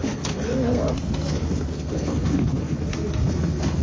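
Several people talking indistinctly at once, with a few short warbling cooing calls in the first second.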